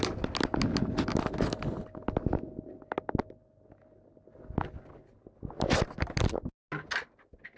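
A Bichon Frise and a young German shepherd play-fighting: irregular clusters of sharp clicks, knocks and scuffling, with short pauses between the bouts.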